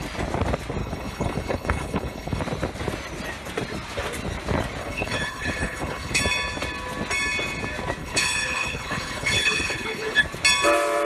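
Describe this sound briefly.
Strasburg Rail Road No. 90, a 2-10-0 steam locomotive, running with its wheels and rods clattering.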